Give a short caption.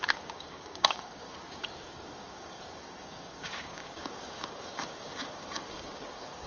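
Scattered sharp clicks and knocks, about twenty spread irregularly with quiet gaps between them, as freshwater mussel shells, a knife and a clay pot are handled and knocked together.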